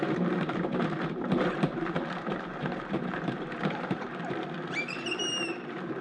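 Vitamix A3500 blender starting up and running loud, its blades clattering as they chop chunks of carrot and kale while the tamper pushes them down into the 64-ounce container. A child gives a brief high squeal about four and a half seconds in.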